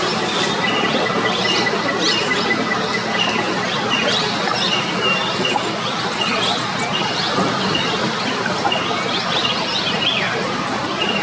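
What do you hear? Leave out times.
Outdoor forest ambience.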